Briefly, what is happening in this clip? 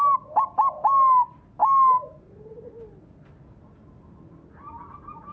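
Zebra dove (perkutut) cooing.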